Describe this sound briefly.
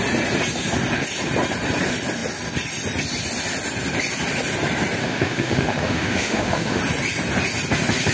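Heavily loaded freight train of open-top gondola wagons rolling past close by, the wheels clicking steadily over the rail joints with some wheel squeal, easing off slightly over the stretch.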